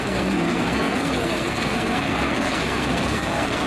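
GAZ-67B jeep's four-cylinder engine running at low speed as the vehicle rolls slowly forward, mixed with the voices of people nearby.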